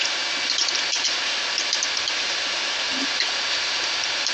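Computer keyboard typing: irregular, quick key clicks over a faint steady hiss.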